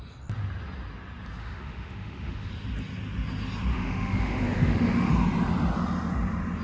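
A passing motor vehicle, growing louder to a peak about four and a half seconds in and then easing off slightly, with a low steady hum under it.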